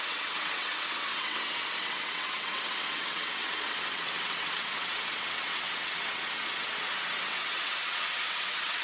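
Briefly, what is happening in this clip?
Electric drill motor driving an ER20 collet milling fixture, with an end mill cutting a slot in aluminium bar. It gives a loud, steady whine whose pitch dips slightly a few times.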